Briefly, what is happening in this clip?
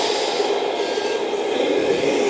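Radio-controlled model trucks running.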